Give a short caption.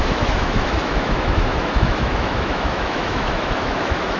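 Steady rush of river water.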